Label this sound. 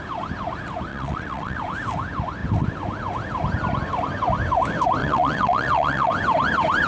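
siren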